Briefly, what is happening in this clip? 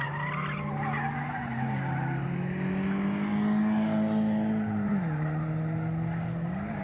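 Drift car's engine revving up and down as its tires squeal through a long slide.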